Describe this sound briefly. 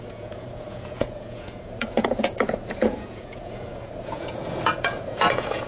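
Kitchenware being handled.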